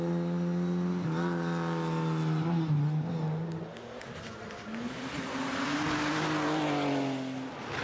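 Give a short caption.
Lada rally cars' engines revving hard, the pitch climbing and falling back again and again through gear changes and lifts as the cars pass one after another.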